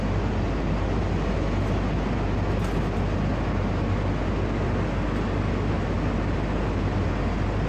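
Steady noise of power-plant machinery running, an even rush with a low hum underneath and no change throughout.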